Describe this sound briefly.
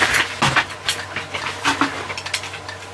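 Metal tee hinges being taken out of their packaging.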